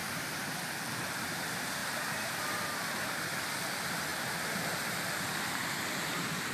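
Fan and Mortar geyser erupting: a steady rush of water jetting and falling, mixed with hissing steam.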